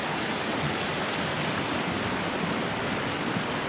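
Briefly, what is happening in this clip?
Fast-flowing river water rushing steadily.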